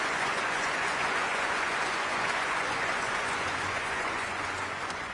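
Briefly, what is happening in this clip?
Audience applauding.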